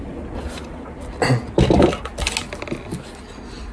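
A few light clicks and knocks, bunched together about one and a half seconds in, from things being handled on a countertop.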